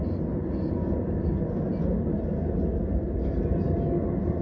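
High-speed train running at speed, heard from inside the carriage: a steady low rumble of track and running noise.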